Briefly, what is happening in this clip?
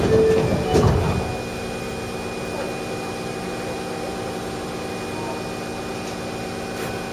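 Inside an Osaka Municipal Subway Midosuji Line 21 series car standing at a station: a steady hum from the car's equipment.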